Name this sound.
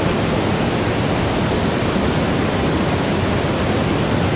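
waterfall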